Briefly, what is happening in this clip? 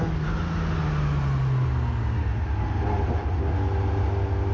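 1979 Mazda RX-7 race car's engine at racing speed, revs climbing repeatedly and dropping sharply at each gear change.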